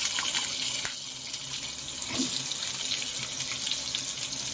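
Sliced raw potatoes sizzling in hot oil with cumin seeds in a frying pan: a steady hiss with small crackles as the wet slices hit the oil.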